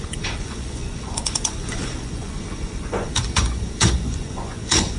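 Computer keyboard keys being typed: a few separate key clicks, sparse at first and clearer in the second half, with the sharpest click about five seconds in.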